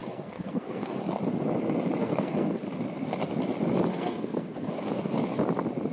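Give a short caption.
Skateboard wheels rolling on a concrete street.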